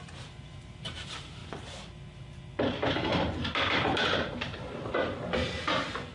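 Clunks and knocks of a metal-plated sled jig on an MDF carriage being handled and set down on a bandsaw table, a string of loud knocks starting about three seconds in.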